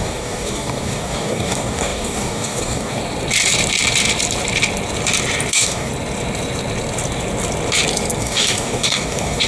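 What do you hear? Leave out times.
Pond turtles at feeding time on a gravel floor.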